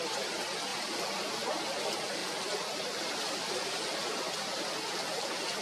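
Steady outdoor background hiss, even and unbroken, with only faint indistinct sounds in it and no bird call standing out.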